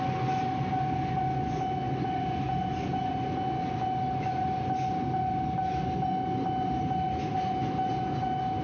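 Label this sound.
freight train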